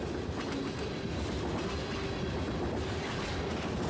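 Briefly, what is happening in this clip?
Cars of a Canadian National mixed freight train rolling past at close range: a steady, loud rumble with the wheels clattering over the rail joints. A steady squeal from the wheels runs underneath.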